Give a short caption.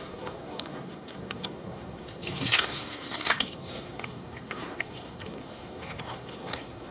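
P400 sandpaper rubbed by hand over a clear 3D-printed plastic part, making a dry, scratchy sound.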